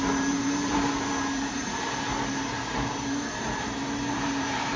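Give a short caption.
Plush-toy stuffing machine's blower motor running steadily, a vacuum-like rush of air with a constant hum.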